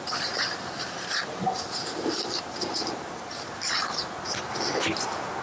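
Fabric being rustled and handled by hand, irregular scratchy rustles with a few light taps and clicks.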